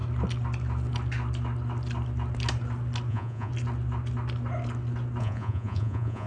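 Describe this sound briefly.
Close-up eating sounds: chewing and lip-smacking on grilled barbecue skewers, with many scattered short clicks, over a steady low hum.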